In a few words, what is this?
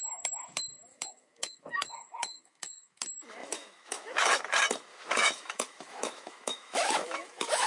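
tent poles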